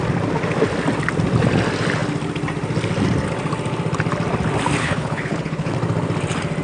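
Wind buffeting the microphone over choppy sea water slapping and splashing around a small wooden paddled boat, with the splash of paddle strokes in the water.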